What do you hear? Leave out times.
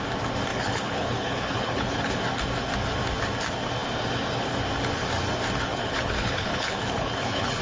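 Steady mechanical whir with a low hum that runs unchanged throughout: a running fan.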